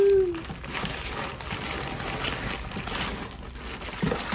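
Tissue paper rustling and crinkling as hands dig through a gift box and pull an item out. A brief hum-like tone, the loudest moment, comes at the very start.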